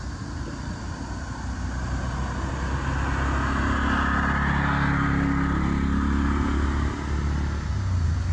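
A motor vehicle passing by: its engine sound swells to a peak about four and a half seconds in and then fades away, over a steady low rumble.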